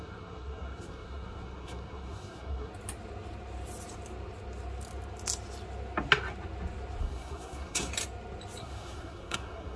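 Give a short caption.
Small hand tools clicking and scraping against a tablet's frame as it is worked on and handled.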